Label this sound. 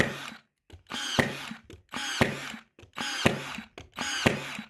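nail gun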